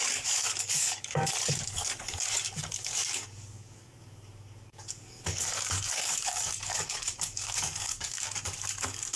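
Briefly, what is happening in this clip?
Baking paper crinkling and rustling under hands pressing and spreading dough in a pan, in two spells with a short pause between. Before that, only a low hum and a few small clicks.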